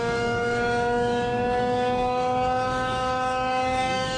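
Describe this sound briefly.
Electric motor and propeller of a foamboard RC delta plane whining steadily in fast flight.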